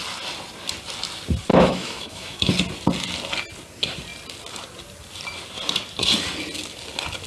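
Hands mixing crushed cornflakes into stiff cookie dough in a bowl: soft rustles and small clicks, with one louder knock about a second in.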